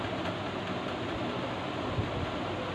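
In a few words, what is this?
room noise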